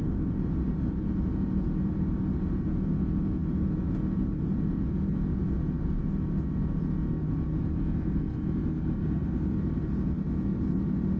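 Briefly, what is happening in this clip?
Rolls-Royce Trent 7000 turbofan engines of an Airbus A330-900neo at takeoff thrust, heard from a window seat inside the cabin.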